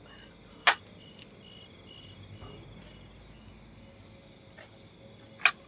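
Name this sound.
cricket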